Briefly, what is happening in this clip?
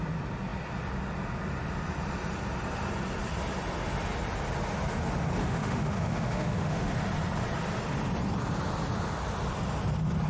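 Steady rain with low rolling thunder.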